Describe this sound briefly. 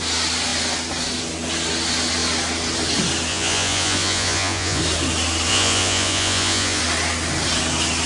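Hot-water carpet extraction wand spraying and vacuuming carpet: a steady suction hiss over a low machine hum.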